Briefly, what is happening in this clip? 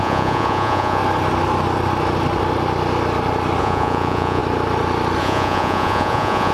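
ATV (quad) engine running at a fairly steady pitch while the quad is ridden along a dirt trail, heard from the rider's mounted camera.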